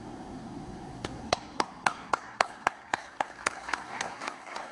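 Audience applauding. After about a second of faint room hiss, one person's sharp, evenly spaced claps start at about four a second, and more clapping joins behind them.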